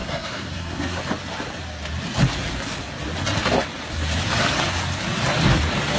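Off-road SUV engine running under load at low speed as the 4x4 crawls up over rocks, with tyres scrabbling on stone and mud and several sharp knocks.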